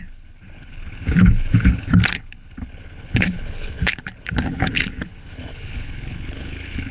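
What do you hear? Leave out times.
Off-road motorcycle engine running at low, uneven revs as the bike pushes through tall grass and brush, with many sharp knocks and swishes of stems and branches striking the bike and camera.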